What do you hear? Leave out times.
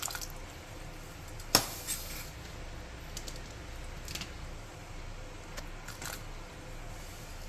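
Metal spoon clinking and knocking against a stainless steel saucepan as cubed zucchini is dropped into boiling water: about a dozen irregular clinks.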